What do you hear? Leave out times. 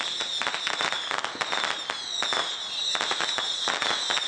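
Strings of firecrackers going off in a continuous, dense rapid crackle. A high-pitched falling chirp repeats over it throughout.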